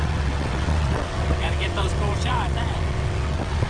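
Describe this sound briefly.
Polaris RZR side-by-side's engine running steadily as it cruises down a gravel trail, a constant drone with the rattle of the ride.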